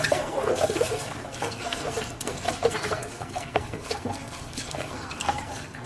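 Slotted wooden spatula stirring rice and browned vermicelli through chicken broth in a pot: liquid sloshing, with small irregular taps of the spatula against the pot.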